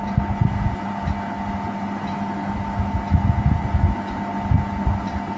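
Steady background hum, with faint ticks about once a second and a few dull low bumps.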